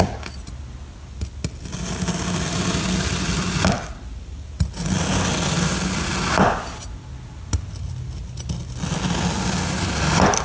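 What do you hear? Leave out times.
A kitchen knife slicing through a dome of kinetic sand on a plastic cutting board. There are about seven cuts, each a grainy, crunchy hiss as the blade sinks through the packed sand, ending in a sharp tap as it meets the board.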